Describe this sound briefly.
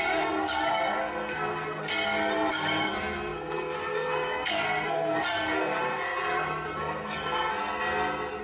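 Church tower bells ringing a continuous peal, many strokes overlapping.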